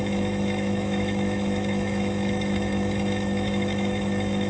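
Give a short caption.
Vacuum pump running with a steady, even mechanical hum, evacuating the chamber of a lab sigma (Z-blade) kneader while the vacuum builds toward 0.09 on the gauge.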